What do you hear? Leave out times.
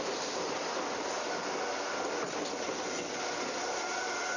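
Ex-Tokyu 7000 series electric train car running on the rails, heard from inside the rear cab.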